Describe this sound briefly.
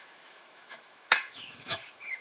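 Metal tyre lever knocking and scraping against an alloy wheel rim as it is forced in under a 4WD tyre's bead.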